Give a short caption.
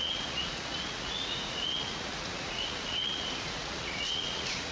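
A chorus of spring peepers: many short rising peeps, overlapping and repeating without a break.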